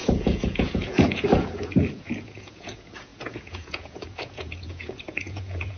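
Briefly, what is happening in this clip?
Close-up chewing of a ham and cheese sandwich on soft homemade bread, with a few knocks from hands and objects.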